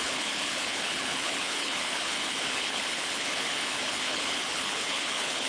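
KuangYung MRS-175 multi rip saw running and ripping a board lengthwise: a loud, steady machine noise with a bright hiss that does not let up.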